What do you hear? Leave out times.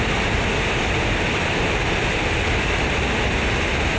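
Concrete fountain: heavy streams of water pouring from square concrete outlets and splashing into its pool, a steady, unbroken rush of water.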